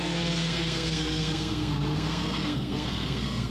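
Several front-wheel-drive dirt-track race cars running together at a slow caution pace, their engine notes overlapping and drifting up and down in pitch.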